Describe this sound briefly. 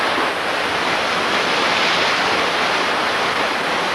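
Sea surf breaking on a rocky shore.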